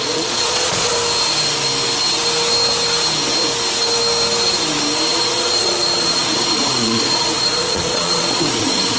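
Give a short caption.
A bagless upright vacuum cleaner running steadily as it is pushed back and forth over carpet and a rug, with a whining motor tone and a pitch that wavers with the strokes.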